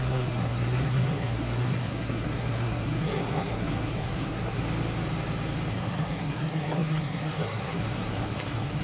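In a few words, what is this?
diesel engine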